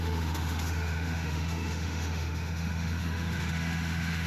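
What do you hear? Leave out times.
Tractor diesel engine running steadily under way.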